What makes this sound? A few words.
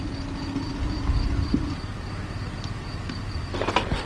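cricket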